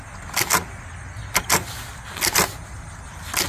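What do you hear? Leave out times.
1943 Hermes Baby portable typewriter being typed slowly, key by key.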